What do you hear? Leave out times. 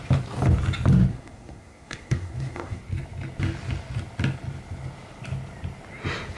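Scattered clicks, taps and knocks of a small screwdriver and handling of a plastic airsoft pistol frame as its screws are undone.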